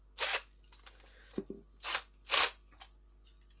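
Interskol DA-12ER-01 12 V cordless drill/driver's motor and chuck spinning in several brief whirrs as the trigger is pulled in short bursts. The drill is running again now that the battery pack's broken cell contact has been resoldered.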